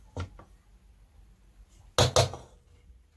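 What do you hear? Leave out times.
Scattered sharp knocks and short scrapes of a metal spoon and plate against a non-stick cooking pot as half-cooked rice is tipped in and spread out.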